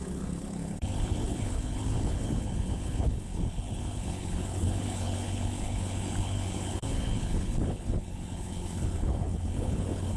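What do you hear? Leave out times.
Dirt bike engine heard from on board, pulling away and accelerating along a gravel track. The engine note steps up and down several times as the throttle and gears change.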